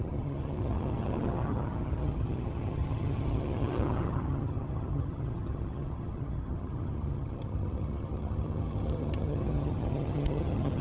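Wind rumbling on an action camera's microphone while cycling along a city street, with road traffic going past that swells about a second in and again around four seconds. A few sharp clicks come near the end.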